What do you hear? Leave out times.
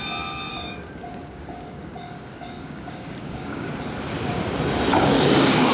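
JR Kyushu 885 series electric train passing.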